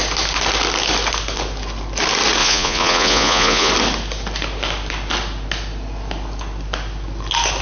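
A plastic chip bag of Doritos Cool American crinkling as it is pulled open and a chip is taken out, loudest from about two to three and a half seconds in; then the short, crisp crunches of a tortilla chip being bitten and chewed.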